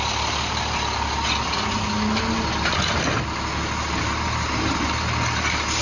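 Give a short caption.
Diesel Autocar WXLL McNeilus Autoreach side-loader garbage truck running with a steady low engine drone. A few sharp knocks and clanks sound over it.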